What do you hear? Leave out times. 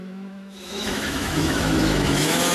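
Rally cars at full throttle on a gravel stage, passing one after another. Each engine revs up, drops at a gear change and climbs again.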